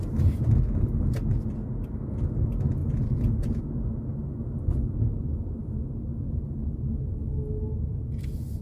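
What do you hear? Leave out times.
Car driving through city streets: a continuous low rumble of engine and tyre noise that swells and eases.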